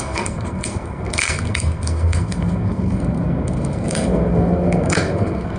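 Thin plastic protective film crinkling and crackling as it is peeled off a new phone, with about five sharp crackles, the loudest about a second in.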